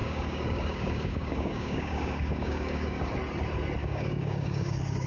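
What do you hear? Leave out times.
Vehicle engine running steadily at a cruise, with wind and road noise.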